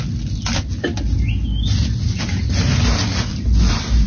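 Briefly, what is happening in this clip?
Light rustling and scraping of kindling and firewood being handled, in scattered short strokes, with a faint steady high insect trill behind.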